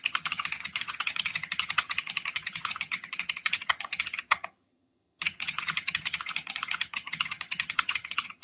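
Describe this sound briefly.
Fast, continuous typing on a QSENN DT35 87 mechanical keyboard fitted with factory-lubed HMX Violet linear switches, with a PC plate, full foam and PBT keycaps.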